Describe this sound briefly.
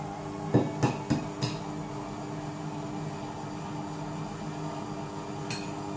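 Monsieur Cuisine Connect food processor's motor running with a steady hum at speed 4, mixing choux dough. Over it come several clusters of sharp taps and knocks as eggs are cracked into a glass cup and the shells put into a ceramic bowl.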